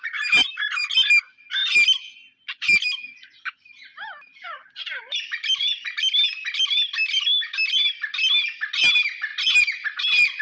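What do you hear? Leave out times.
Caged grey francolins (tetar) calling loudly.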